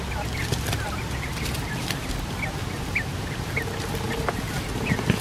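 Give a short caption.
Japanese (Coturnix) quail peeping: short, soft high chirps scattered throughout.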